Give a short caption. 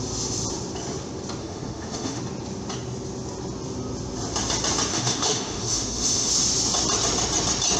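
Excavator engine running steadily.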